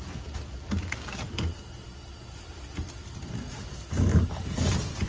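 Rummaging through a plastic storage box of inflatable pool toys and vacuum hoses: a few light knocks and rustles, then louder low rumbling from about four seconds in.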